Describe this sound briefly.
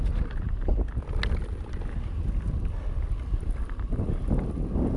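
Mountain bike descending a dirt bike-park trail at speed: steady wind buffeting the camera microphone over the rush of tyres on loose dirt, with frequent clicks and rattles from the bike over bumps.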